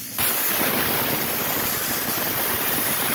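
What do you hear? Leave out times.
Everlast PowerPlasma 82i plasma cutter on a CNC table cutting circular holes in steel plate.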